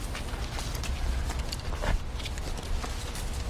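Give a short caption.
Handling noise of a backpack being put on: straps and gear rustling with scattered clicks and knocks, over a steady low rumble.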